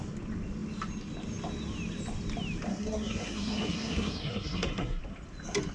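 Birds calling outdoors, including a run of about four short descending whistles one and a half to two and a half seconds in, over a steady low rumble and scattered light clicks.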